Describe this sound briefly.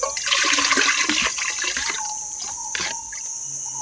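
Clatter and knocks of a spoon against a metal cooking pot and plastic bowl as noodles are dished out, over a steady high chorus of insects.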